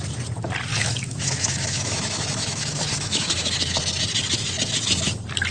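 Hand wet-sanding of body filler on a bumper with sandpaper on a small pad: a steady scratchy rubbing in strokes, with a few short pauses. Near the end, a little water splashing as the hand dips into the bucket.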